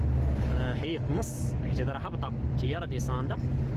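Heavy truck's cab drone: the engine and tyres run steadily at motorway speed, with a voice heard now and then over it.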